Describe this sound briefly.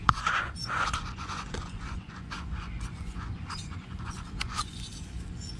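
Garden shears snipping habanero pepper stems among rustling leaves: a scatter of short, sharp clicks.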